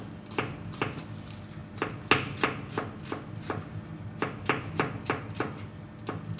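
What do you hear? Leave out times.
Cleaver slicing shallots and garlic on a round wooden chopping board.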